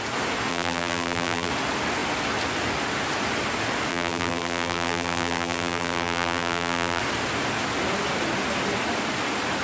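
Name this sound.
rain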